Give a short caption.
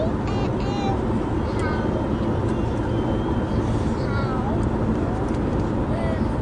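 Steady road and engine rumble inside a moving car's cabin, with a small child's high voice chattering intermittently over it.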